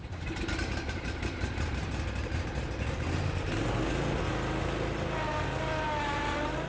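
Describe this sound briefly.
Cub Cadet ZT1 50 zero-turn riding mower's engine running just after starting.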